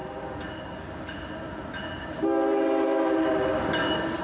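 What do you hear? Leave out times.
Diesel locomotive air horn on an approaching CSX coal train, blowing a chord of several steady tones in three blasts.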